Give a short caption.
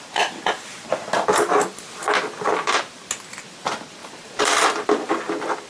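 Small plastic Beyblade parts and sticker backing handled, giving a scatter of light clicks and short crinkly rustles.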